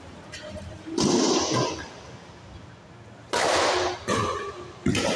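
Badminton rackets striking a shuttlecock in a doubles rally, each sharp hit echoing in a large hall. One hard hit comes about a second in, then a quick exchange of four hits about three-quarters of a second apart in the second half.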